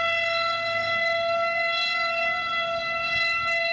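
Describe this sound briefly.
Federal Electric Type B rotating outdoor warning siren sounding a full-alert signal: one loud, steady tone held at a constant pitch.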